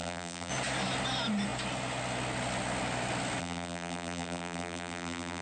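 Farm tractor's diesel engine running steadily under heavy load as it drags a tractor-pulling weight sled slowly along the track.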